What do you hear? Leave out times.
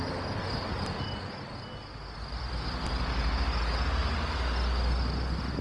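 Twin-engine jet airliner passing overhead.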